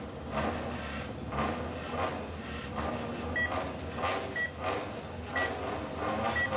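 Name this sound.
race car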